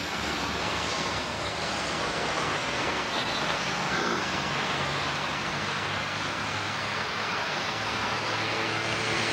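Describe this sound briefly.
Street traffic on a busy multi-lane road: cars, a heavy truck and a city bus driving past.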